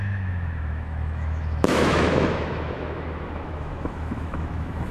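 Scream Rocket 2 firework rocket bursting in the air with a single sharp bang a little under two seconds in, its report fading away over the next second.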